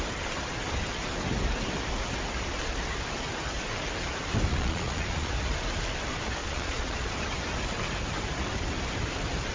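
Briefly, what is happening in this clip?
Heavy rain falling steadily in a dense hiss.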